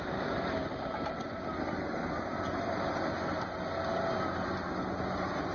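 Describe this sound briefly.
Diesel engine of a John Deere crawler dozer running steadily under load as it pushes a root rake through cleared ground.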